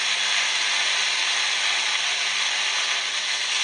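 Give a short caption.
Electric arc from an electrode into a cup of salt water, burning with a steady harsh hiss and crackle as the water is split and the hydrogen ignites.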